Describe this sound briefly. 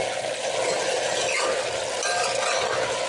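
Chopped pumpkin frying in an aluminium pot with a steady sizzle, while a metal spoon stirs it and scrapes against the pot in a string of sharp strokes.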